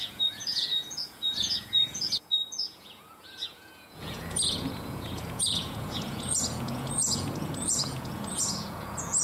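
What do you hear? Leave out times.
Garden birds chirping and singing, a steady run of many short high chirps and trills.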